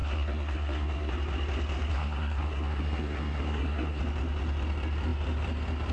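Pakistan Railways diesel-electric locomotive running close by, its engine making a loud, steady deep rumble.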